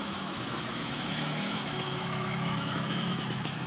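A motor vehicle running, a loud, steady engine and traffic noise with a low hum underneath.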